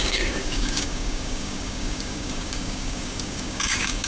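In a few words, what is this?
small parts handling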